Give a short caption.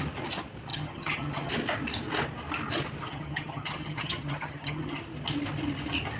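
Eating by hand from steel plates: chewing and mouth smacks with fingers scraping and tapping the plates, a scatter of small irregular clicks.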